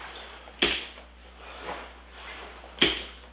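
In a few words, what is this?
punching bag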